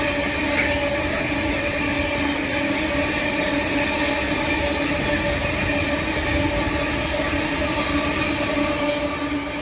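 Freight train of Freightliner hopper wagons rolling steadily past on the main line. Their wheels on the rails make an even rumble with a steady ringing note above it, easing slightly near the end.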